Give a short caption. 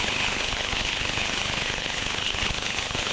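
Corded electric demolition hammer chiseling concrete, a steady rapid hammering.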